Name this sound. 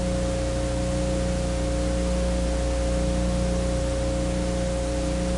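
electrical hum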